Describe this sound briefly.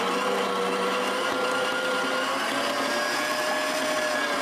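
TS110 electric meat grinder running while raw meat is fed into it and pushed down with the stomper: a steady motor whine whose pitch sags and recovers a few times as the auger takes the load.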